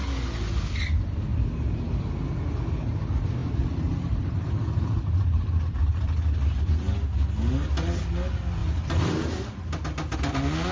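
Ford Mustang EcoBoost's turbocharged 2.3-litre four-cylinder running steadily at the drag-strip start line, then revved up and down a couple of times in the last few seconds, with a quick run of sharp cracks between the revs.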